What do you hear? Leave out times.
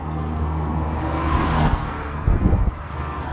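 Road traffic on the bridge: a vehicle passing.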